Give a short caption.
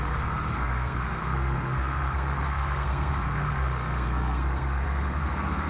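Allis-Chalmers 8030 tractor's diesel engine running steadily while driving, loud and close, heard from beside its upright exhaust stack on the hood.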